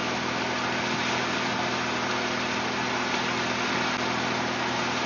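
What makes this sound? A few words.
boat engine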